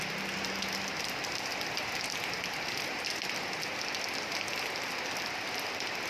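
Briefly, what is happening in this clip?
Heavy rain falling steadily on corrugated metal roofs, a dense even hiss full of the patter of single drops.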